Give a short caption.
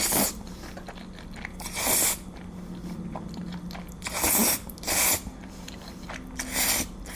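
Close-miked eating of creamy spaghetti carbonara.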